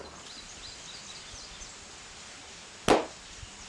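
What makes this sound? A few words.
rifle shot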